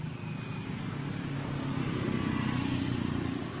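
Steady low rumble of background noise that swells about two seconds in and eases off near the end.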